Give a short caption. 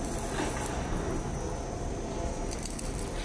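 Rebar cage rolling and welding machine running steadily with a constant hum.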